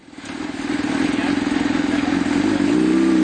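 Honda CBR600 supersport motorcycle's inline-four engine running at high revs on the track, fading in over the first second to a loud, steady note. About three seconds in its pitch dips and climbs again, as at a gear change.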